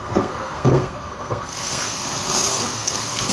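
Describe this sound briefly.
Dishes knocking and clattering in a stainless steel kitchen sink.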